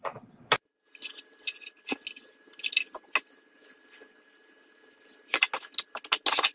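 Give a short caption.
Cordless drill driving screws into a 3D-printed plastic tank hull.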